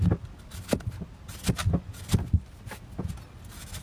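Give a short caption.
A cleaver cutting a firm watermelon radish on a wooden chopping board: crisp cuts through the root and knocks of the blade on the board, at an irregular pace, often several in quick succession.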